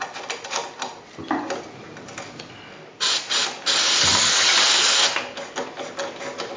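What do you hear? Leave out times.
Quick repeated scraping and rubbing strokes of a hand tool working grime out of the floating bobbins of a motorcycle's front brake disc, which are jammed up with dirt so the disc cannot float.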